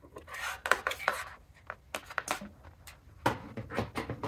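Plug-in mains power adapter being picked up and plugged in: a brief rustling scrape, then a scatter of light plastic clicks and knocks.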